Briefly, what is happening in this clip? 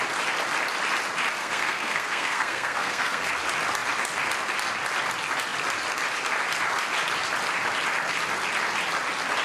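Concert audience applauding steadily, a dense even clapping.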